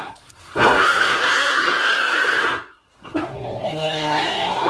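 Adult boar squealing loudly while being castrated: one long squeal, a short break for breath about three seconds in, then another squeal.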